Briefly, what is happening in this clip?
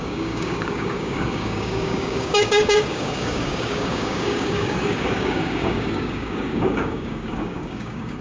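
Diesel engines of a JCB backhoe loader and a JCB tracked excavator running steadily at work.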